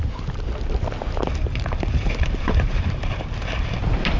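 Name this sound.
crackling and wind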